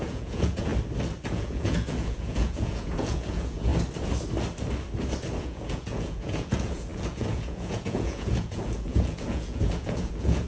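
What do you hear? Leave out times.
Bare feet jumping on an inflated air mattress: a rapid run of thumps as the mattress flexes.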